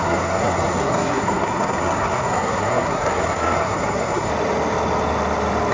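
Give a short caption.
Many motorcycle engines running together in a steady, dense rumble, their pitches drifting up and down as throttles open and close.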